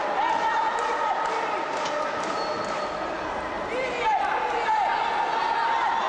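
Voices calling out and shouting in a large, echoing sports hall, with a few sharp knocks scattered through.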